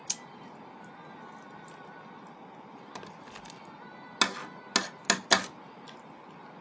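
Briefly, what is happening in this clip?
Sharp clicks and taps from eating a boiled duck egg (penoy) by hand.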